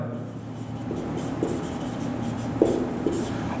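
Marker pen scratching on a whiteboard in a series of short strokes as a word is written out and underlined.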